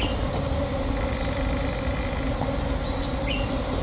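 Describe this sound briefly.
Steady buzzing drone of insects, with a few faint short chirps.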